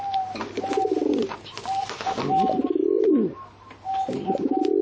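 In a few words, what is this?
pigeon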